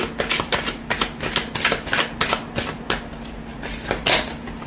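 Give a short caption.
A Rider-Waite tarot deck being shuffled by hand: a run of light card clicks.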